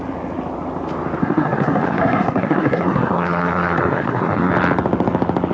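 Light helicopter flying low overhead, its rotor beating rapidly. It grows louder about a second in and eases off near the end.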